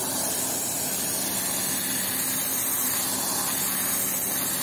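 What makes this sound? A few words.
pressure washer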